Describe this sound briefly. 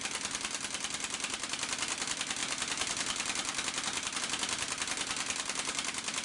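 Chainsaw two-stroke engine converted to run on compressed air.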